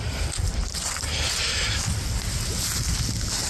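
Footsteps on dry grass, a few faint scuffs over a steady low rumble.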